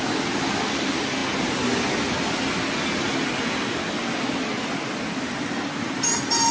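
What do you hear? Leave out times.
A train running on rails: a steady rushing rumble of wheels on track.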